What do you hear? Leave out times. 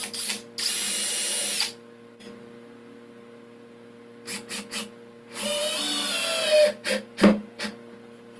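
Cordless drill-driver driving screws into plywood in about five short runs, its motor whine dropping in pitch as each screw bites and seats, with small clicks of handling between runs.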